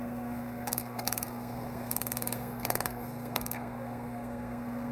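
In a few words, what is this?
torch tip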